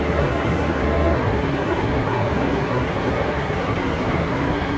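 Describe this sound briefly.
Heavy truck's Cat C13 diesel engine idling steadily.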